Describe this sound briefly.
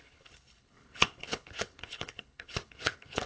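A tarot deck being shuffled by hand.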